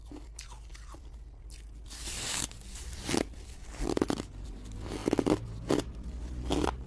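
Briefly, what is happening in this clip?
Close-up crunching and chewing of crumbly freezer frost chunks, a dense run of sharp crackles.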